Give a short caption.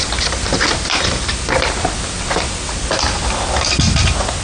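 Small plastic LEGO pieces clicking and rattling as they are handled and pressed together.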